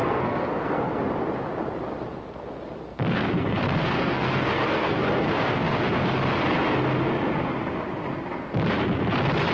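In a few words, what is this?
artillery fire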